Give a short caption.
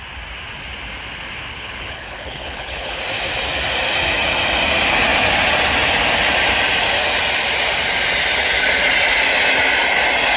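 EP07 electric locomotive and its passenger coaches rolling past on the rails. The rumble builds as the train comes near.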